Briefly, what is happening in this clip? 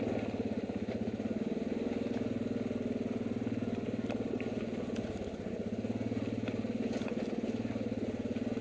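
ATV engine running steadily as the quad crawls down a rocky trail, its pitch sagging briefly a few times. A few sharp clicks are heard over it.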